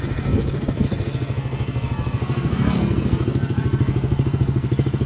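KTM RC 200's single-cylinder engine idling through an Akrapovic slip-on exhaust with its dB killer fitted, just after starting: a steady, even exhaust beat that gets a little louder about two and a half seconds in.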